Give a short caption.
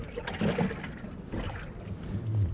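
Close handling noise of a zippered mesh fish weigh bag rustling and rubbing against the microphone, with irregular knocks, while a bass is lifted out of a boat's livewell.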